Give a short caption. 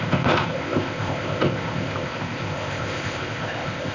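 Sharp plastic clicks and knocks, about ten of them at irregular intervals, as RO purifier filter cartridges are handled and pressed into the clip holders of the plastic frame. A steady background hum runs underneath.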